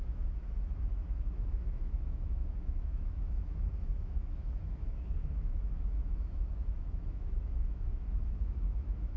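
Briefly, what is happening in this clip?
Steady low rumble of background noise, unchanging throughout, with no distinct events.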